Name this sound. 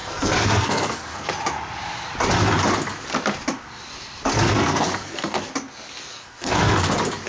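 snowmobile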